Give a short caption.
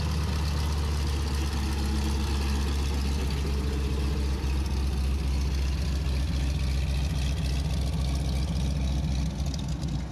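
De Havilland DHC-2 Beaver Mk I's Pratt & Whitney R-985 nine-cylinder radial engine running at low taxi power while the plane rolls past.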